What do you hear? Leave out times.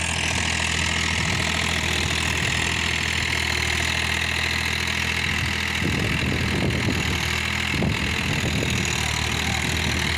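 John Deere compact tractor's diesel engine running steadily under load as it pulls a nine-tine cultivator through the soil.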